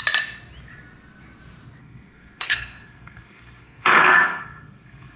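A metal spoon clinks a couple of times against a small glass bowl as green chutney is spooned out. About four seconds in comes a louder clatter of dishware.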